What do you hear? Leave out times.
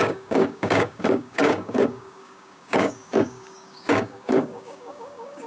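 Sliding panel of a ChickenGuard automatic coop door knocking and rattling in its metal frame as it is worked by hand.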